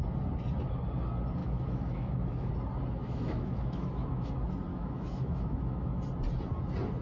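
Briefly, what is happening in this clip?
JR West 225 series electric train creeping slowly up to couple onto another train, heard from inside the car as a steady low rumble and hum with a few faint clicks and creaks.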